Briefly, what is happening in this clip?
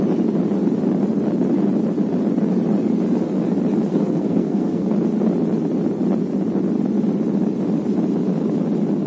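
Steady cabin noise of a jet airliner moving along the runway: engine noise and rushing air heard inside the cabin as a low, even rumble.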